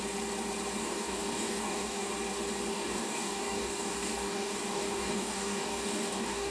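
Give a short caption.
Small hobby metal lathe running steadily with a constant motor and gear hum, while the turning tool takes a light cut on a workpiece clamped off-centre in the chuck to turn an eccentric. The offset load makes the little lathe shake.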